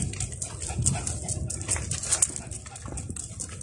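Sounds of a dog being walked on a leash: a run of short clicks and rustles over a low, uneven rumble of handling noise.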